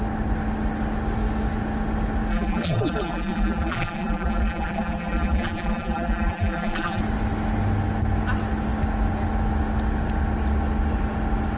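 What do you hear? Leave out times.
Beach volleyball being struck by players' hands and forearms during rallies.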